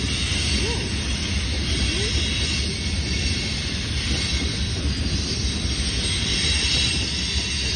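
Freight cars rolling past on steel wheels: a steady rumble and hiss, with a few faint brief wheel squeals.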